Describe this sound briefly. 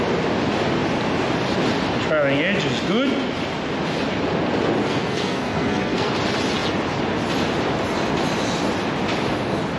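Newspaper wrapping being torn and crumpled off a wooden propeller.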